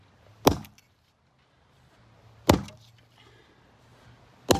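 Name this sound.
axe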